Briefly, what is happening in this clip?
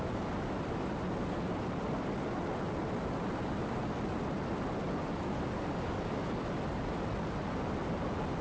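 Heavy rain with wind: a steady, dense rush of noise, heaviest in the low range, with no breaks.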